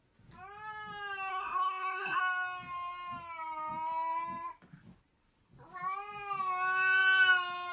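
A cat yowling: two long, drawn-out calls, each holding a fairly steady pitch that sags a little before it cuts off.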